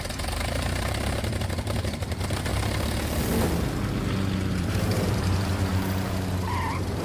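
Single-engine propeller airplane flying by, a loud, steady engine drone whose pitch shifts slightly midway.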